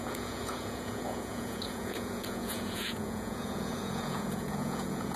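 Light plastic clicks and taps from a small hand rummaging in a plastic food tub of cookies, several in the first three seconds and one more near the end, over a steady low room hum.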